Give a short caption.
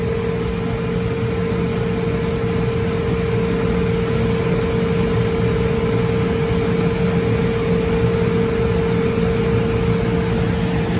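Liebert precision air-conditioning unit running with its compressors on: a steady machine hum with a constant mid-pitched tone over an even rushing noise.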